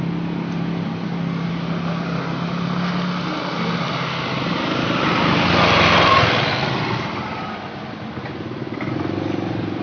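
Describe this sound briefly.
Street traffic: motor vehicles passing.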